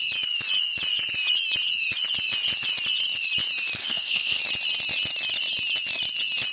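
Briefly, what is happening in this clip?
Ground-fired consumer fireworks going off.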